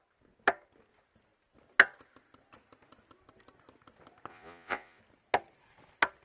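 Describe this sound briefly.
Pump paintball markers firing: six loud, sharp cracks at uneven intervals, with fainter pops between.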